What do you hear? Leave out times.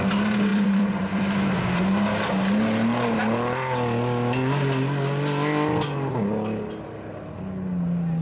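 BMW E36 engine revving hard, its pitch climbing and dropping repeatedly as the car is driven sideways, with tyres squealing and skidding.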